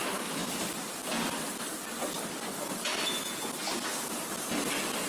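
Milking parlour equipment: several sharp metallic clanks and clicks as milking clusters and their fittings are handled against the steel stalls, over the steady hiss of the milking machine.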